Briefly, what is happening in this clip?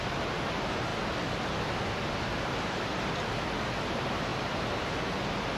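Gullfoss, a large two-tiered waterfall on a glacial river: the steady, even rush of heavy falling water.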